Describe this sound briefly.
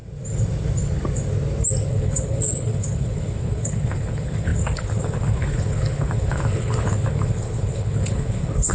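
Small birds chirping with short, high, thin calls, scattered throughout, over a steady low rumble.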